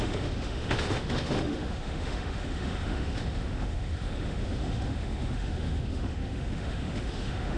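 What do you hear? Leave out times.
Steady rumble of a bicycle ride picked up by a bike-mounted GoPro: wind on the microphone and the rolling of the tyres, loudest at the low end. Brief knocks or rattles come now and then.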